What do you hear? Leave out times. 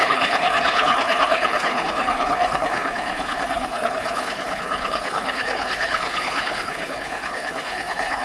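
WDG3A diesel locomotive with its ALCO 16-cylinder engine approaching at the head of a passenger train.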